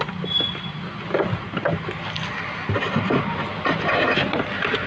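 Scattered clicks, taps and rubbing from hands handling parts right at the microphone, over a steady low hum.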